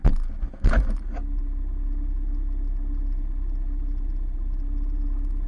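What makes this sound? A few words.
motorcycle engine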